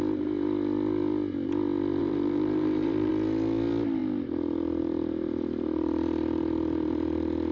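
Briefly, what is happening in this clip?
Single-cylinder 150 cc Honda NXR 150 Bros dirt bike engine running at a steady cruising pace on a dirt road.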